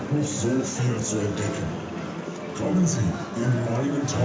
xmas-market, berlin, fun fair, december sounds
Berlin, Germany, 13 December 2010, 21:15